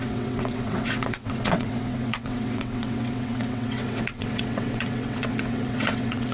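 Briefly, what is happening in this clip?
Scattered light clicks and taps of a metal jeweler's screwdriver prying at the edge of a laptop's plastic bottom cover, at an irregular pace, over a steady low hum.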